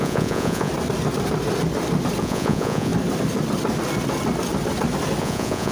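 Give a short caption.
Steady, loud din of a street parade: a dense clatter over a low rumble, with no break.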